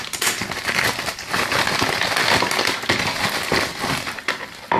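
Plastic mailer bag crinkling and crackling irregularly as it is pulled open and handled by hand.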